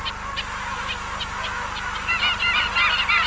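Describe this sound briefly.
King penguin colony calling.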